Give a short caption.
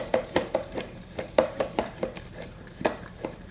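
Golden retriever licking yogurt out of a plastic tub with his snout inside it.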